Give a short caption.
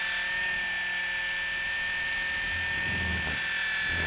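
Electric motor and rotor of a KDS 450-class RC helicopter in flight, heard from on board: a steady high whine over a low rotor hum, with small shifts in pitch.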